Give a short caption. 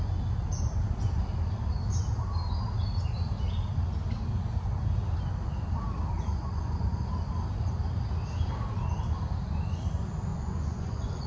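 Birds chirping and calling throughout, short high chirps over a steady low rumble.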